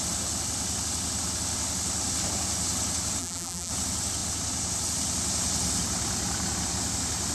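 Tractor-powered wheat thresher running steadily while wheat stalks are fed into it: a constant low engine drone with a steady rushing hiss over it.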